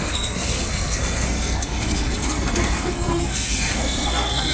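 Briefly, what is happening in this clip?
Roadside traffic of heavy diesel goods trucks and smaller vehicles passing, engines running, with horns tooting now and then.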